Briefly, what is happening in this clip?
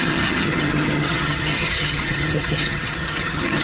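Sport quad engine heard on board while racing on a dirt motocross track, revving up and falling back again and again as the throttle is worked, with scattered knocks and rattles from the rough ground.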